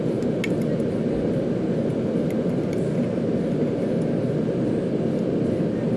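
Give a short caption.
Hot custom pliers jaws quenched in a tin of oil, the oil hissing and bubbling as a steady rushing noise with scattered sharp crackles.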